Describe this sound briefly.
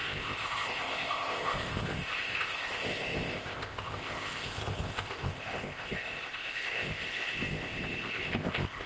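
Off-road riding noise on a dirt trail.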